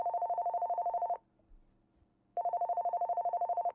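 A telephone ringing over a phone line as a call goes through: two rings, each a steady buzzing two-tone ring with a rapid flutter. The first ring ends about one and a half seconds in, and the second starts a little past the middle.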